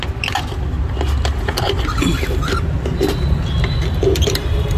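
Wooden nest box door being handled and opened: scattered small clicks and knocks, with one sharp click about half a second in, over a steady low rumble of handling noise.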